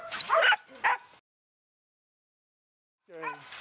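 A caged protection-bred puppy barking hard at the person in front of it, about four sharp barks in the first second and a half: fired-up, aggressive barking. The sound then drops out completely for about two seconds and comes back near the end.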